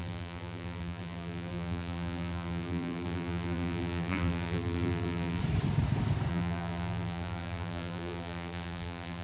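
A motor vehicle passing on the street: a low rumble that builds, peaks and fades away, with one sharp click partway through.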